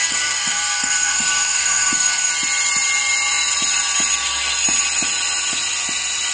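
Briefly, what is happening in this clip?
A steady high-pitched mechanical whine with several fixed tones runs throughout.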